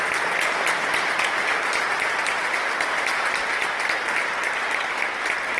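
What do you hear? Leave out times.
Congregation applauding.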